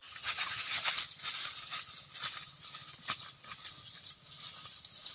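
Footsteps through dry leaves and grass: a run of irregular light crunches and rustles over a steady high hiss.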